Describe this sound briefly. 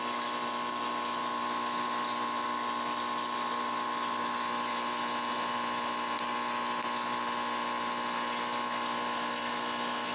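Aquarium filter pump running: a steady hum with two held tones over an even hiss of moving water.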